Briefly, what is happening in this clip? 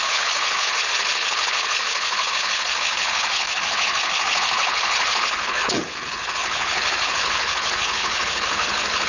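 International T444E 7.3-litre V8 turbo diesel idling steadily.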